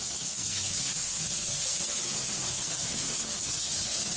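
A steady loud hiss, strongest high in the treble, over a low rumble.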